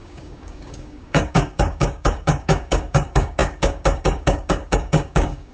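Soap mold in its wire frame knocked repeatedly against a countertop: about twenty quick, even knocks, roughly five a second, starting about one and a half seconds in and stopping just before the end.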